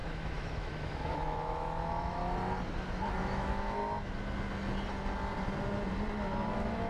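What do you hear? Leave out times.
Kawasaki Ninja ZX-10R's inline-four engine running under way, its revs climbing in repeated rising sweeps as the bike accelerates through the gears, with spells of steadier running between them.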